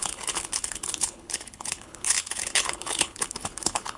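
Foil wrapper of a Panini Super Strikes trading card packet crinkling and rustling in the hands as it is handled and torn open: a dense, irregular crackle.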